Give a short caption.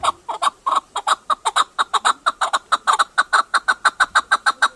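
Chukar partridge giving its rally call.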